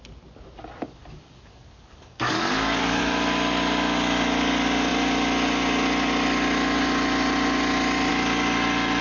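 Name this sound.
air compressor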